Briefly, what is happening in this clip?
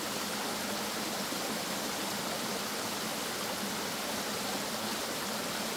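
Small mountain stream cascading over rock, a steady, even rush of water.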